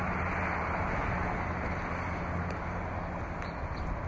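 Steady low hum under an even hiss, with no distinct sounds.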